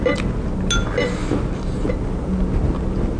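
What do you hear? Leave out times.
Metal fork clinking against a small glass bowl of sambal.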